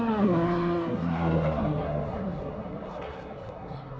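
A car's engine revving hard as it drives past, its note dropping in pitch early on as it goes by, then holding lower and fading away.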